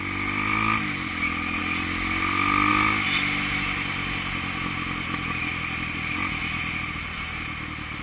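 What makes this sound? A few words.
dirt bike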